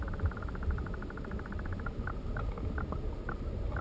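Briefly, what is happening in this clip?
Muffled, low rumbling of creek water heard through a submerged camera's housing.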